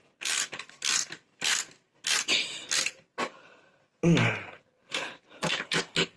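Screw being turned into a wooden furniture panel with a hand screwdriver: a short rasping creak with each twist, roughly every half second, coming quicker near the end, the loudest stroke about four seconds in.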